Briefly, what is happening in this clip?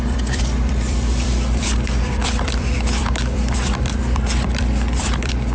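Pokémon trading cards flipped through by hand, cards slid from the back of the stack to the front: a run of quick, sharp card clicks and slides, over a steady low hum.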